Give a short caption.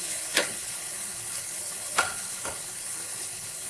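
Garlic, ginger and green chilli paste frying with onions in hot oil in a wok: a steady sizzle as it is stirred with a wooden spoon.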